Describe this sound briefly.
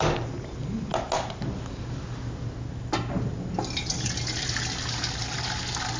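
A few sharp clanks of metal pans being handled.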